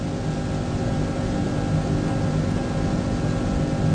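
A car engine idling with a steady low hum under a faint hiss as the car creeps forward.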